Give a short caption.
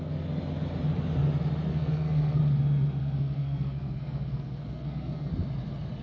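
Engine of a first-generation Nissan Terrano 4x4 revving under load on a rutted dirt climb. Its pitch rises and falls repeatedly.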